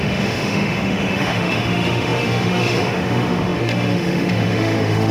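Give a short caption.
Street traffic: running vehicle engines and road noise.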